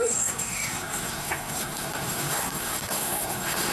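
A dog's claws clicking and pattering on a tiled floor as it moves about, with scattered sharp ticks. There is a short squeak about a quarter second in.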